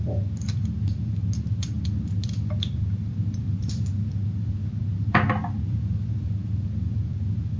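Small objects being handled: scattered light clicks and taps, with one louder clink about five and a half seconds in, over a steady low hum.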